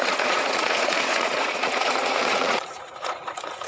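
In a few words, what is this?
truck engine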